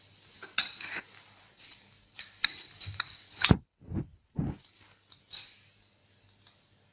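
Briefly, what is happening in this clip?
Multimeter test-lead clips being handled and fitted to a pressure transmitter's terminal block.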